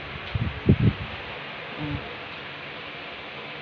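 Steady hiss of rain falling, with a few short faint voice sounds about a second in and again near the middle.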